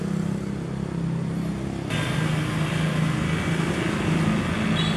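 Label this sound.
motor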